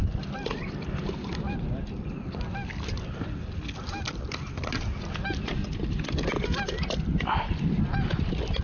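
Birds honking irregularly, among sharp clicks and taps, over a steady low rumble.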